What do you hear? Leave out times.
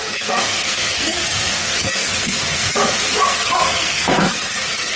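Chopped tomatoes hitting hot oil and sautéed onions in a nonstick kadai, sizzling steadily, with a few sharp knocks of the bowl and spatula against the pan.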